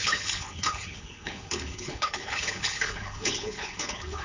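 Metal spatula scraping and clinking against a metal pan as sautéed chicken pieces are slid out into a pot of boiling water, with liquid splashing into the pot near the end.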